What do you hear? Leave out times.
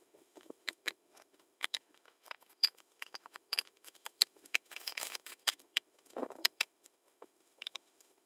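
Bricks being worked loose from packed soil and handled: irregular sharp clicks and knocks of brick on brick, with a few short scraping swishes of brick or tool dragging through dirt.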